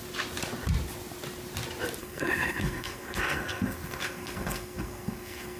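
Scattered light clicks and knocks of a dog's claws and paws on a hardwood floor as it moves about in play. The heaviest is a thump just after the start, with another about a second in.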